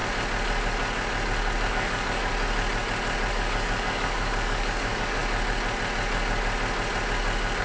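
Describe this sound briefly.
A Cummins DMF14HZ inline-six diesel engine in a KiHa 47 diesel railcar idling steadily, with an even, slow throb.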